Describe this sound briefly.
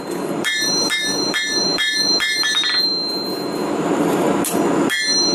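Hand hammer forging a spring-steel knife blade on an anvil, each blow ringing.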